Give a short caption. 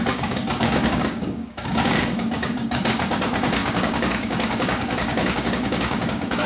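LS1 5.7-litre aluminium-block V8 with a FAST LSXR 102 mm intake and throttle body running loud on a test start, its firing coming through as rapid even pulses.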